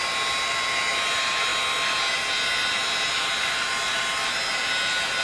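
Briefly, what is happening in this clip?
Steady whirring hum with a faint high-pitched whine: an electric fan-type room noise running evenly, with no separate knocks or clicks.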